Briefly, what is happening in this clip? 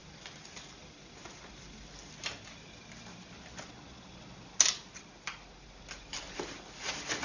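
Clothes being handled: rustling as garments are folded away and pulled out.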